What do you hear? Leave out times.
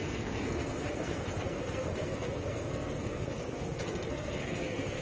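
Motorised rail inspection trolleys running past on the track: a small engine running steadily with the wheels rolling on the rails.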